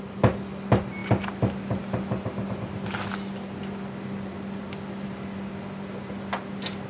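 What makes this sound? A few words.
sledgehammer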